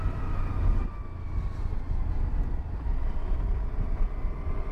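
Motorbike riding along a road: the engine runs steadily under heavy wind rumble on the microphone, its faint whine dipping slightly in pitch about half a second in and rising again near the end.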